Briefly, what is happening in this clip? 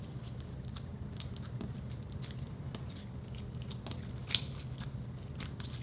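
Clear slime being squished and kneaded by hand, giving a run of sticky crackles and small clicking pops.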